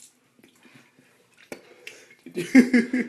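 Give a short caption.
A young man retching over a toilet bowl, sick from a dip of Grizzly wintergreen tobacco.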